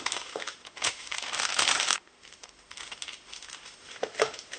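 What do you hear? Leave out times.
Wire whisk scraping and tapping against a stainless steel saucepan while mixing whipped cream into vanilla custard.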